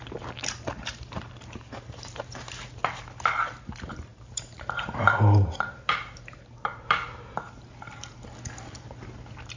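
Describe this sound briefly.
Eating at the table: chopsticks and metal spoons clicking and scraping against bowls, dishes and a pan in many short, irregular clicks, with some chewing, over a faint steady low hum.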